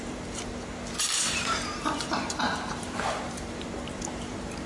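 Clinks and knocks of glasses and dishes on a table: a few sharp clicks in the middle, after a short noisy burst about a second in, over a steady low hum.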